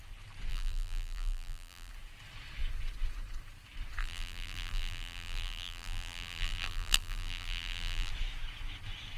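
Wind buffeting the microphone of a helmet camera on a downhill mountain bike, a fluttering low rumble that rises and falls, over the rough hiss of tyres rolling on a dusty dirt trail and the rattle of the bike. There are scattered ticks and one sharp click about seven seconds in.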